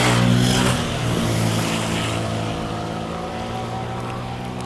Chigorodó, Chigorodó, Antioquia, Colombia - Se vino la lluvia
Getting caught by the rain while walking from the school to the hotel. The rain came in, remained and kept going.
Zoom H2n
Stereo Headset Primo 172
6 December 2014, 10:27